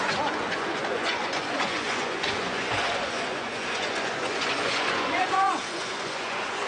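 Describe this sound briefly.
Ice hockey in play in an echoing arena: skates scraping the ice, with sticks and puck clacking in a steady clatter.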